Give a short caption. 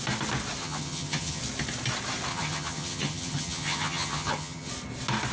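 Fried rice sizzling in sesame oil in a non-stick frying pan on an induction hob, stirred and scraped with a ladle.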